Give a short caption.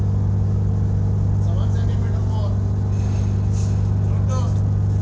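Steady, loud, deep hum of ship's engine machinery alongside a passenger ship during bunkering.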